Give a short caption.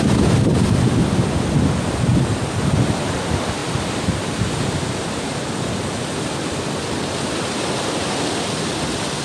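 Ocean surf breaking against and washing over rocks.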